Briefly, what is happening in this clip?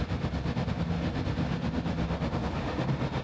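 Interregio passenger coach running along the line, heard from inside.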